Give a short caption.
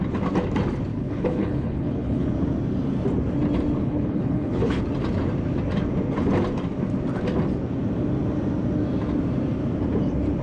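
A Takeuchi TB2150 excavator's diesel engine running steadily under load while it digs and loads a dump truck, with frequent irregular knocks and clunks from the hydraulics, bucket and dirt.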